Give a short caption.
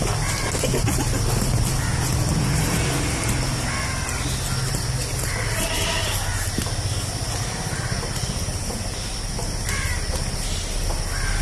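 Crows cawing with short harsh calls spread through, over a steady high insect hum.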